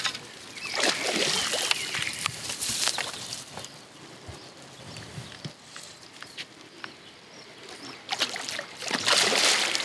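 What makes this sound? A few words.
fish splashing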